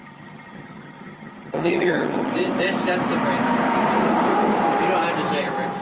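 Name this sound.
air hiss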